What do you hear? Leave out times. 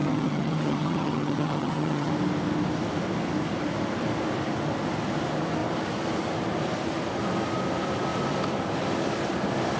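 Motor yacht engines running as Azimut flybridge yachts pass at cruising speed: a steady drone with a few held tones over the rush of water from the hulls and wakes.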